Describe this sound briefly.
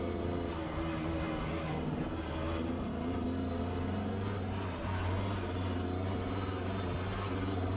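Dirt bike's single-cylinder engine running on the move, with small rises and falls in throttle.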